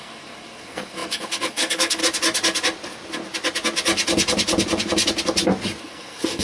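A knife sawing through three-strand rope on a wooden cutting board, in fast back-and-forth scraping strokes in two spells with a short pause between, and a sharp knock about five and a half seconds in.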